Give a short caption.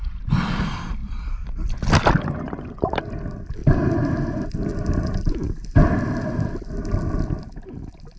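Water rushing over an underwater action camera as a spearfisher swims, with scattered clicks and a few sharp knocks.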